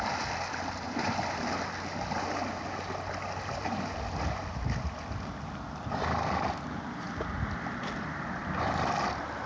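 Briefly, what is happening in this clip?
Horse wading through shallow river water, its legs splashing steadily, with a few short louder bursts of sound.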